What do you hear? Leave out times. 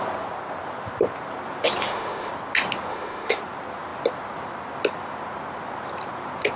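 Female pileated woodpecker chipping at a dead tree with her bill.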